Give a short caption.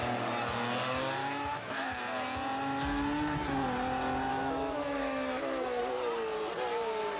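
Racing car engines, including a modified BMW 3 Series saloon, revving hard and changing up through the gears; the pitch climbs and drops repeatedly, with a brief dip at each shift.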